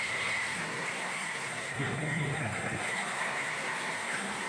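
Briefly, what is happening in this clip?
Truck-mounted borewell drilling rig running hard while drilling, dust blowing up from the hole around the drill pipe: a loud, steady machine noise with a high whine.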